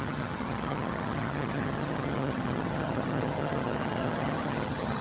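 Road traffic: a steady rushing noise with a low engine hum that grows louder in the second half, as a vehicle goes by on the road.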